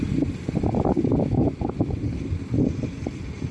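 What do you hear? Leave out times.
Farm machinery engine running in the field, with uneven gusts of wind buffeting the microphone.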